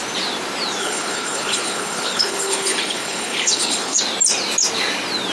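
Saffron finches chirping: short high notes that drop in pitch, scattered throughout, with a brief run of louder, sharper chirps about three and a half seconds in.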